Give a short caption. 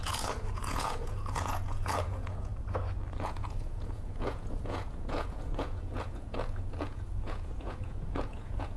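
Close-miked eating sounds.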